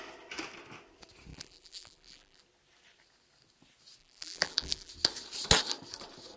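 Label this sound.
hamster cage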